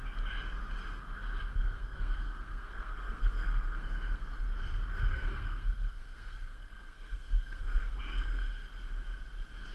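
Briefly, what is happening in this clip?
Wind buffeting the microphone of a GoPro HERO3 during a run down a groomed ski slope, a low rumble that swells and fades, over a steady hiss of sliding on snow.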